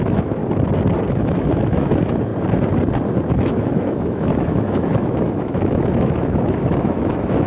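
Steady wind rushing over the microphone, mixed with the rumble of a vehicle driving along a paved road.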